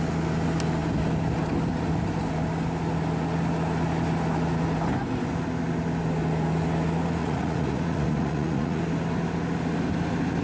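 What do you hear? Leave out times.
SDLG crawler excavator's diesel engine running steadily as the machine digs, a low drone with occasional faint knocks.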